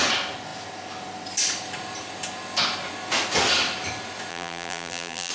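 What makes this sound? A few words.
laser welder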